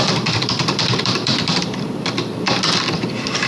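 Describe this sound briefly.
Typing on a computer keyboard: a fast run of key clicks.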